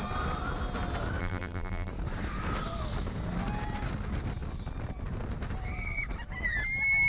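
Wind rushing over an action camera's microphone on a moving roller coaster, with riders screaming and whooping over it in short yells, and one long high scream near the end.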